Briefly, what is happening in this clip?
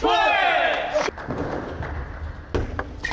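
Table tennis doubles rally: sharp, irregular clicks of the plastic ball off the rackets and the table.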